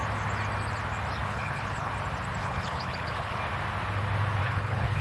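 Steady outdoor hiss with faint bird chirps in the first half, and a low rumble that grows over the last second or two as a train approaches the level crossing.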